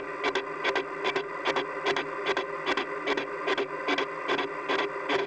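Metal lathe running under a facing cut on a plummer block base casting. A steady gear whine is crossed by a regular tick several times a second, as the cutting tool strikes the casting on each turn. The cut is interrupted because the casting sits out of square in the chuck, so the tool is only taking off one edge.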